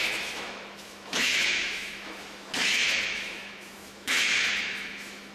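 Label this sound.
karate gi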